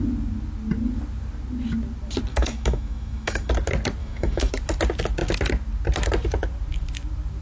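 Typing on a computer keyboard: a quick, irregular run of keystrokes starting about two seconds in and thinning out near the end.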